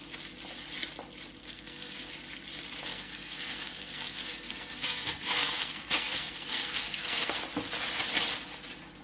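A plastic bag of spring onions crinkling as it is handled: small rustles at first, then several loud crackling bursts in the second half, over a faint steady low hum.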